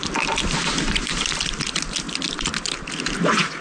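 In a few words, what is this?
fishing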